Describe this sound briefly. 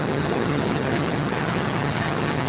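Inside a moving city bus: steady engine hum and road noise heard from within the cabin.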